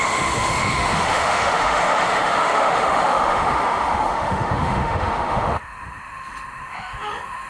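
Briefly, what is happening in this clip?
A long freight train of tank wagons passing close by, its wheels clattering over the rail joints.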